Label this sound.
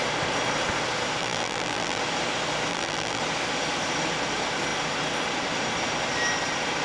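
machinery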